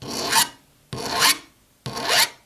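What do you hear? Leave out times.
Jeweler's saw cutting through a silver back plate in quick, even strokes.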